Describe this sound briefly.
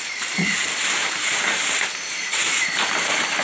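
Scattered rustles and small clicks of things being handled, over a steady high-pitched drone of night insects.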